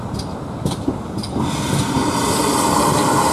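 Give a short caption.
GWR 1366-class 0-6-0 pannier tank No. 1369 running slowly into a station with its coaches. Sharp wheel clicks over the rail joints come further apart as it slows. Three loud bursts of steam hiss break over them.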